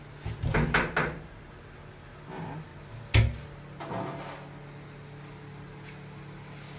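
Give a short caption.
Wooden particleboard cabinet being handled.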